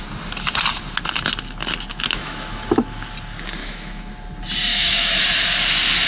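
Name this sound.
gas stove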